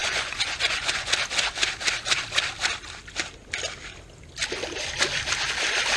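A wooden-framed screen sifter loaded with creek gravel shaken back and forth in shallow stream water: rhythmic sloshing and splashing, about five strokes a second, washing the gravel to sift it for fossils. The shaking eases for about a second past halfway, then starts again.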